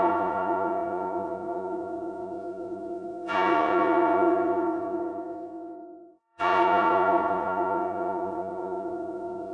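A large bell tolling four times, each stroke ringing on and slowly fading before the next, about every three to four seconds.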